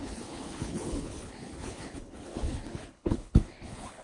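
Cloth rustling and rubbing as a fabric cushion cover is handled and its flap folded over the cushion insert, with two short bumps about three and a half seconds in.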